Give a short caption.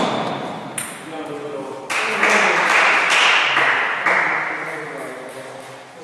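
Table tennis ball struck back and forth between rackets and table: a rapid, uneven series of sharp clicks and short pings, ringing in a large hall.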